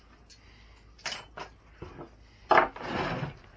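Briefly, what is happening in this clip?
Small metal hardware clinking as it is handled and set down.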